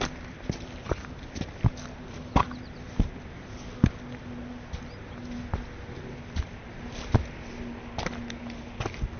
Soundscapes > Nature
passi montagna (mountain climbing steps)
cellphone recording of trekking steps on mountain path